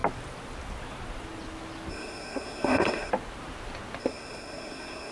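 A few scattered light clicks and knocks, the loudest a short cluster of knocks about two and a half seconds in.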